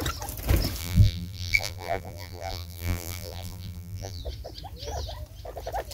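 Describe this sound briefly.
Natal spurfowl pecking at seed on a wooden stump: a quiet, irregular patter of small pecks and clicks.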